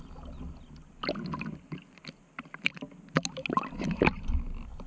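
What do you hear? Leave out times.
Underwater sound picked up by an action camera: a steady low rumble of water with bubbling and many scattered clicks and crackles, as a freediver rises toward the surface.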